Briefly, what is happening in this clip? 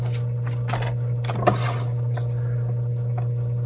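Fiskars sliding paper trimmer cutting paper.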